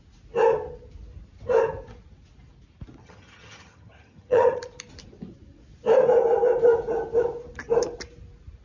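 A dog barking off and on: short single barks a second or more apart, with a quicker run of barks in the middle.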